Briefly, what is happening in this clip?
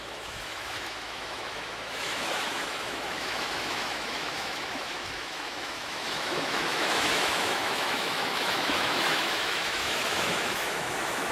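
Ocean surf.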